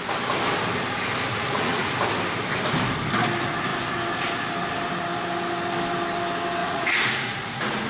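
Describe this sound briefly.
Overhead crane running with a heavy welding positioner slung from its hooks, a rumbling machine sound.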